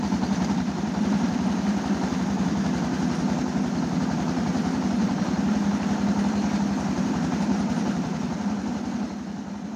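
A power tiller's diesel engine runs steadily with a rapid, even chugging, driving a homemade rice mill as milled rice pours out of its chute into a metal bucket. The sound fades out near the end.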